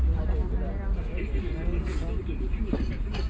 standing in front of a stall which was stacked with books and albums. somewhere between the books was a hidden radio or a small tv.